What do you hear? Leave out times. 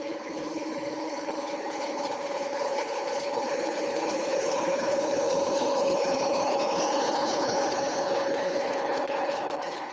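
Factory-fitted DCC sound decoder in an Accurascale OO gauge Class 55 Deltic model, playing the Napier Deltic diesel engine sound through its small onboard speaker, thin on bass.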